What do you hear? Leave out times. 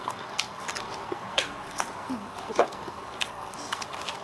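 Close-miked chewing of a mouthful of raw beef koi and sticky rice: wet smacking and small crunching clicks, scattered unevenly throughout.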